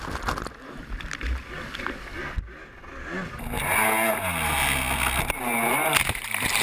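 Freestyle jet ski's engine revving up and down repeatedly over the rush and splash of water spray, with a few sharp knocks of the hull hitting the water early on.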